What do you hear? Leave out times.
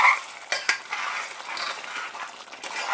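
A ladle stirring a thick, simmering tamarind-garlic gravy in an aluminium pot, scraping and clinking against the pot's sides.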